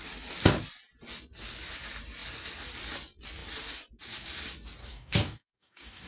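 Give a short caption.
Packaging being crinkled and rustled in irregular bursts, with two sharp knocks.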